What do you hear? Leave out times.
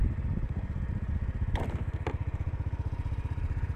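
A small engine running at a steady speed, with a fast, even pulse.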